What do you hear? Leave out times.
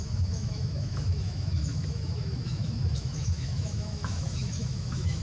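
Outdoor forest ambience.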